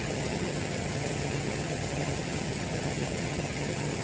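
Steady rushing noise of a swollen, flood-high river, even and unbroken, with a faint steady high tone above it.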